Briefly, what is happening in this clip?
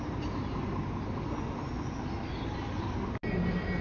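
Bus station ambience: the steady low rumble of a state transport bus engine running.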